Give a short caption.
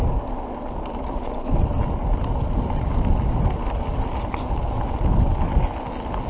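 Wind rumbling on the microphone, mixed with the low rumble of mountain bike tyres rolling over a packed dirt track.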